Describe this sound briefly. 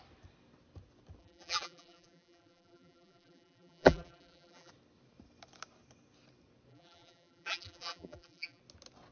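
Axe chopping into an upright log on a chopping block.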